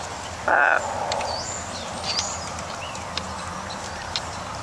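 A macaw gives one short, loud squawk about a second in, with faint chirps of small birds after it.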